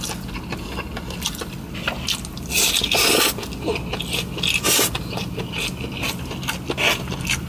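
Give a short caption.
A person chewing a mouthful of stir-fried rice noodles close to the microphone: a run of wet, sticky mouth clicks.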